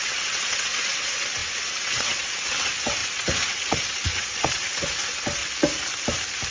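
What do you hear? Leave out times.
Ground pork, breakfast sausage and chorizo sizzling in a nonstick frying pan with a tablespoon of soy sauce just added, stirred with a slotted wooden spatula.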